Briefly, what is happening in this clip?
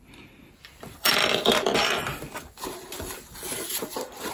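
Cardboard packaging and small hard plastic parts being handled: rustling and scraping with sharp clicks as a magnetic swivel clip is worked out of its cardboard insert and its pieces are set down on a wooden floor.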